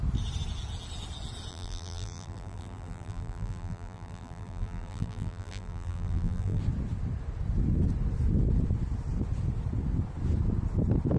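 Wind buffeting the microphone in gusts, heavier in the second half. Shortly after the start there is a high hiss of about two seconds, fishing line running off a fixed-spool reel after a cast.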